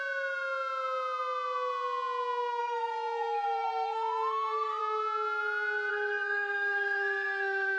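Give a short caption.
Fire truck siren wailing.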